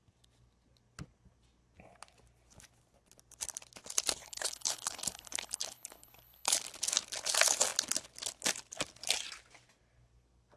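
A trading-card pack's plastic wrapper being torn open and crinkled, in two loud stretches of crackling about a third of the way in and again past the middle.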